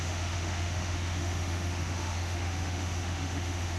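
An engine running steadily, a constant low drone with no change in speed.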